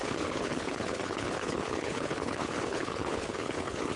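Heavy rain falling on a tent's fabric, heard from inside the tent: a dense, steady patter of many drops.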